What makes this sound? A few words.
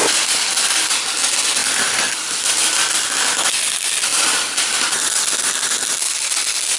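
arc welder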